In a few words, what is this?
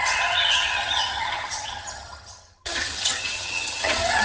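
rooster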